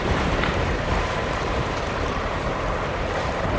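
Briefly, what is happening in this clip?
Wind buffeting the microphone over waterside noise.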